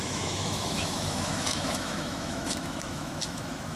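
A car on the road, a steady low rumble, with several short scuffs and taps of sneakers on asphalt.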